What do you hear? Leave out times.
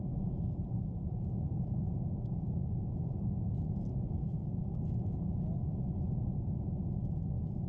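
Steady low rumble of an Airbus A330-300 cabin in flight, with a few faint clinks and rustles of cutlery and meal packaging on the tray table.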